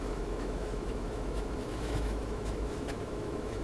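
Pencil sketching lightly on watercolour paper: soft, irregular scratching strokes of the graphite tip across the paper, over a faint steady hum.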